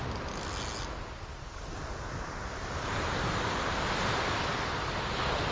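Sea surf washing onto the beach, with wind buffeting the microphone. A wave surges louder about three seconds in.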